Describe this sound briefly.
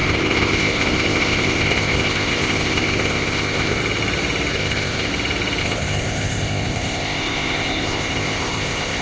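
Steady mechanical hum and noise of workshop machinery, with several constant tones and no clear events.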